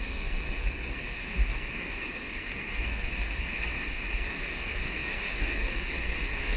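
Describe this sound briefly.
Steady rush of whitewater rapids, with occasional low thumps.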